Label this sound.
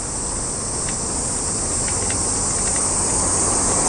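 traffic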